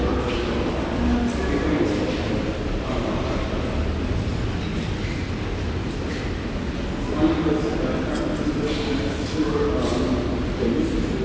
U Moritzplatz, Berlin, Germany - Moritzplatz underground mezzanine
A concrete cavern with tiled pillars that is both a subway for crossing the road and an entrance to the U-Bahn. There are not so many people for rush hour, maybe because of the Covid lockdown-light that currently rules Berlin. Suddenly two girls burst out laughing. They've been hiding from someone and jump out when he passes. I have been here often. It is one of the most inhospitable U-bahn stations in the city. But strangely compelling too.
Deutschland